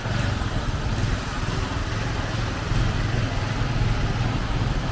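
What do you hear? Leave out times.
Road traffic on a town street.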